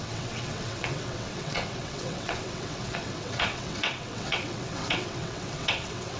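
A kitchen knife slicing an onion on a cutting board: about nine sharp, unevenly spaced knocks of the blade on the board. Under them runs the steady sizzle of food frying in a pan.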